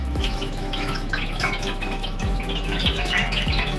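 Rice being washed by hand in a steel pot of water in a steel sink: water splashing and dripping as the grains are swished, with the cloudy rinse water tipped out near the end.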